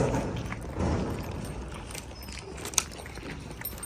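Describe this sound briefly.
Cats eating from clear plastic tubs: irregular chewing with scattered small clicks and knocks.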